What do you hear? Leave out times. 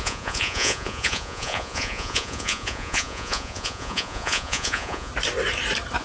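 Close-miked eating sounds of rice and fish curry eaten by hand: chewing and lip-smacking, with a rapid, irregular stream of wet clicks.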